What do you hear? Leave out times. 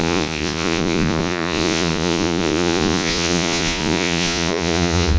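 Wind buffeting the microphone.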